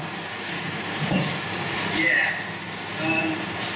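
Several electric cooling fans running, a steady rushing noise with faint, indistinct speech under it.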